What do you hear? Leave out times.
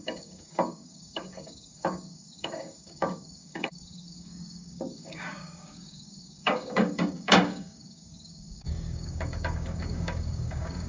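Crickets chirping steadily.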